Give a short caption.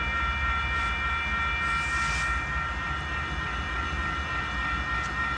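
Freight train rolling past with wheels clattering on the rails.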